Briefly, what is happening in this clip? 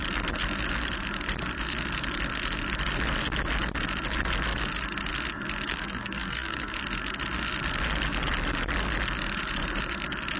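Steady wind rush buffeting the microphone of a camera moving fast downhill, with tyre hiss on wet tarmac; the level swells gently now and then.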